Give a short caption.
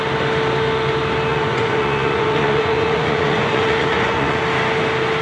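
High-reach demolition excavator running steadily, a constant whine at one pitch over its engine noise as the attachment works through concrete slabs and corrugated metal decking.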